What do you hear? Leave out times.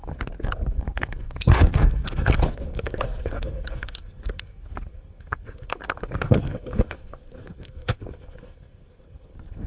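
Handling noise on an action camera's waterproof housing: irregular clicks, knocks and scrapes as the camera is moved into the water and held there.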